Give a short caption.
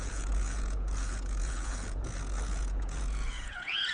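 Steady low rumble of the boat under way at sea, with wind on the microphone.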